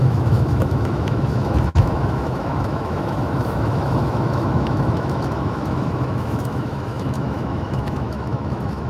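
Steady low road and engine rumble heard from inside a moving car's cabin, with one short click about one and a half seconds in.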